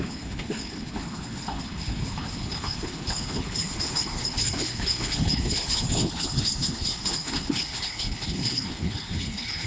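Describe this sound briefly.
Steam locomotive 45596 Bahamas, an LMS Jubilee class 4-6-0, rolling slowly past with its coaches: wheels clicking over rail joints over a steady rumble.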